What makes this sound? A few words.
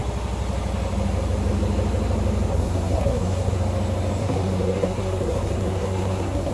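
washing machine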